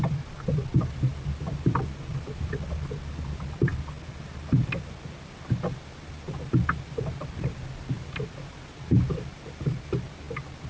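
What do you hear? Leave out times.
A plastic sit-on-top kayak being paddled.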